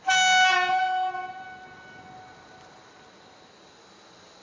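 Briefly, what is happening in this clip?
Locomotive horn giving one short blast, the Polish Rp1 'attention' warning signal, with an echo trailing off. Afterwards a low rumble builds slowly as the train approaches.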